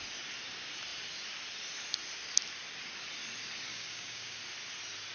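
A distant flock of migrating birds calling in the treetops, many calls blending into a steady high hiss. A few sharper high call notes stand out, two a little past one and a half seconds in and one near the end.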